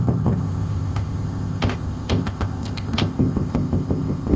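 SWF MAS-12 multi-needle embroidery machine standing by with a steady low hum. Over it come runs of quick, regular ticking, about seven a second, at the start and again from about three seconds in, and a few sharp clicks in between.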